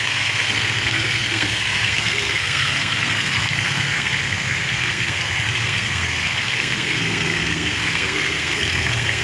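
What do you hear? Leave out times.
Patin (pangasius) fish heads frying in hot oil in a wok: a steady sizzling hiss as they fry to dry out.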